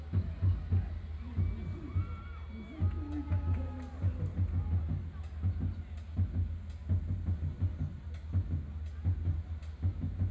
Protest, Speech and the crowd shouting, (Sound and Taiwan -Taiwan SoundMap project/SoundMap20121129-3), Binaural recordings, Sony PCM D50 + Soundman OKM II